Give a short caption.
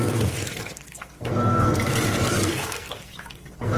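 Panasonic NA-F180P7T 18 kg top-load washing machine in its wash cycle with a king-size comforter.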